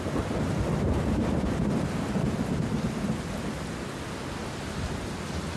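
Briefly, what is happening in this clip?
Thunderstorm.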